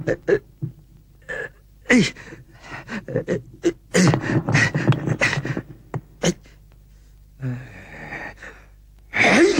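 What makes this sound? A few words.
rockfall, human voice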